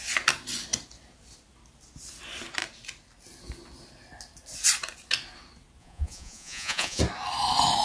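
Pokémon trading cards sliding and flicking against each other as they are moved one at a time through a small hand-held stack: quiet, irregular short swishes and clicks, with a longer rustle near the end.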